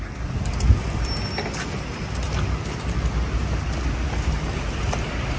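Road traffic ambience from a queue of slow or stationary cars: a steady low engine rumble under a hiss of wet road noise, fading in at the start. There is a loud thump about half a second in, and a brief high whine just after it.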